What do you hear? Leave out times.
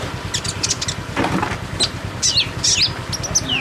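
Songbirds chirping and twittering in a rapid run of short, high notes, many of them quick downward slides, with brief pauses between bursts.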